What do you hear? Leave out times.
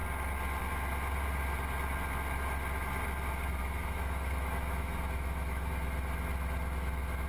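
Ultralight trike's engine running steadily in flight, with heavy wind rumble on the airframe-mounted camera's microphone.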